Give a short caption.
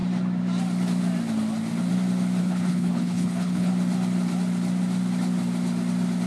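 Ford Fiesta RS WRC rally car's 1.6-litre turbocharged four-cylinder idling steadily.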